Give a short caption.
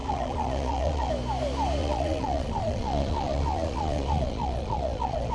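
Motorcycle-mounted police siren sounding in rapid, evenly repeated falling sweeps, over the motorcycle's engine rising and falling in pitch as it rides.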